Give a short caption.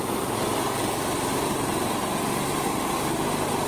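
Engine-driven mini rice thresher with double blower running steadily as bunches of rice stalks are fed into its drum, its small engine held at speed under load.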